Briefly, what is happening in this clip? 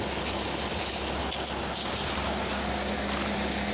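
Mountain creek rushing steadily over rocks, with a steady low hum underneath and scattered light crackles.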